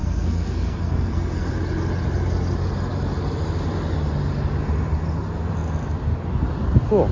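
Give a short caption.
Road traffic passing through an intersection: a steady low rumble of car engines and tyres that builds gently toward the latter half.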